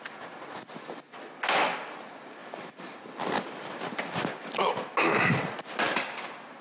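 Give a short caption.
Clanks, knocks and footfalls on a Haulotte LiteRiser 10SP aerial work platform as a person climbs into its railed basket and steps onto the metal deck.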